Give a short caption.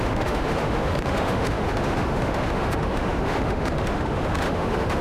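Motorcycle at speed through bends, heard from a low-mounted action camera: heavy wind noise on the microphone over the engine and tyre noise. It is loud and steady, with no gaps.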